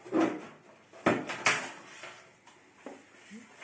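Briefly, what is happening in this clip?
The oven's back panel and parts being handled and worked loose.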